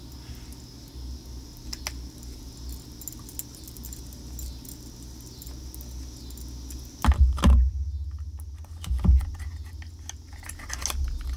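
Lip gloss tubes and their boxes being handled. There are small scattered plastic clicks and clinks, and louder bumps and knocks about seven seconds in and again about nine seconds in.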